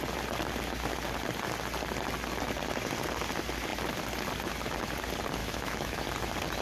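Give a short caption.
Steady rainy-season rain falling, in the later part onto the standing water of a flooded rice paddy.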